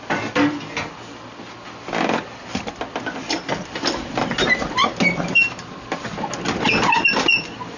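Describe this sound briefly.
Glass vacuum tubes being worked in and out of their sockets on a vintage television chassis.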